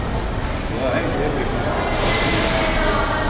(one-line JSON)
{"title": "臺中轉運站, East Dist., Taichung City - In the terminal lobby", "date": "2017-03-22 14:52:00", "description": "In the terminal lobby, Station information broadcast", "latitude": "24.14", "longitude": "120.69", "altitude": "83", "timezone": "Asia/Taipei"}